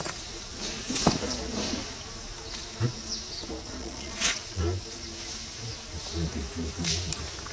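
Insects buzzing, with scattered small clicks and a few short low thumps.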